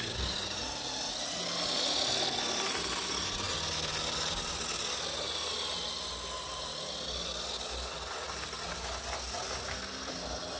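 Vintage Bachmann HO-scale F7A locomotive's ring-field motor and gears whirring as it runs slowly along the track, freshly cleaned and lubricated. The whir is steady, dips a little in pitch around the middle and fades somewhat toward the end as the locomotive moves off.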